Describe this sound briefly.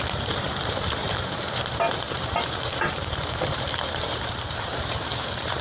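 Steaks sizzling on a steel grill grate over a stream of molten lava: a steady crackling hiss with scattered pops.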